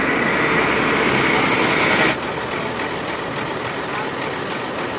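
Steady roadside vehicle noise, with faint voices under it. The sound drops and changes abruptly about two seconds in.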